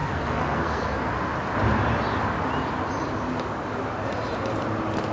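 Outdoor city street ambience: a steady low rumble with a brief swell about two seconds in, and a few faint short high chirps.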